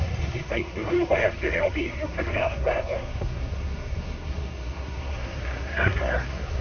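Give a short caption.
A truck engine running steadily, heard from inside the cab as a loud low drone.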